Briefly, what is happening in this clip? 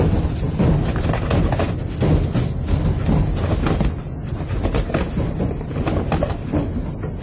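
Prairie dog rustling and tugging at pieces of burlap tree wrap and hay as it gathers nesting material, making irregular scratchy rustles and soft knocks.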